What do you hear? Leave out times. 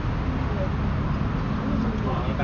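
Background voices of people talking over a steady low hum.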